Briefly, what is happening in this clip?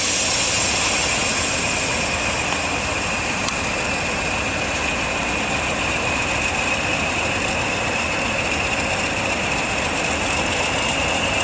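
Three Class 20 diesel locomotives in multiple pulling away under power, their English Electric eight-cylinder turbocharged engines running hard.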